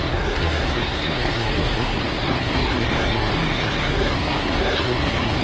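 Steady, even rush of airflow and air-conditioning noise on the flight deck of an Airbus A340-300 on final approach with the landing gear down and flaps at 3. A faint click about four and a half seconds in.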